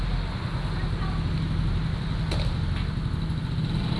天后宮, Magong City - in front of the temple
In the square, Traffic Sound, In front of the temple